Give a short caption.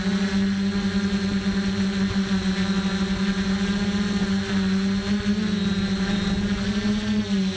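DJI F450 quadcopter's electric motors and propellers droning steadily, heard from the camera mounted on the frame; the pitch wavers slightly now and then.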